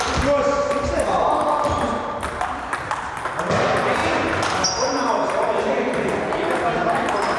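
Table tennis rally: the celluloid ball clicking off bats and the table again and again at an irregular pace, with voices talking in the hall.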